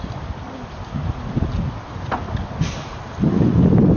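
Wind rumbling on the microphone, growing louder about three and a half seconds in, with a few brief faint clicks a little before.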